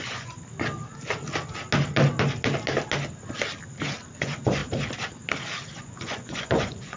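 Plastic spoon scraping and knocking against a plastic bowl while stirring a crumbly bait mix: irregular scrapes and taps, busiest in the middle and with one sharp knock near the end.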